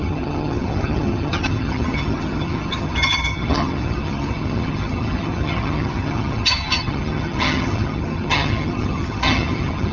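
Several sharp metal clinks with a brief ring as the steel cylinder rod is shifted and turned on the steel blocks under the hydraulic press, over a steady low machine hum.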